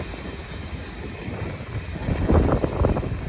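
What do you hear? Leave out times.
Train hauled by a class 08 diesel shunter running along the line.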